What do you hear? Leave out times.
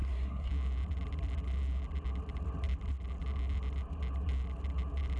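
Steady rumble of wind buffeting the microphone of an action camera on a moving road bike, with an even hiss above it.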